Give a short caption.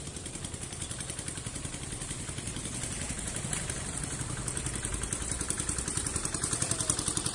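Road vehicle engines running.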